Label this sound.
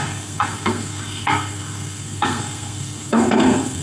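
frying pan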